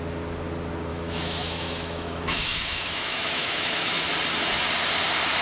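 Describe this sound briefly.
Short hisses of an aerosol spray-paint can over a steady hum.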